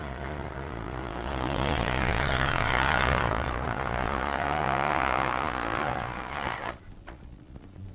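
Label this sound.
car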